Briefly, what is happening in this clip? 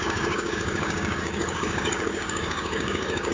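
Fishing boat's engine running steadily at an even pace, heard from on board, with a fast regular low beat.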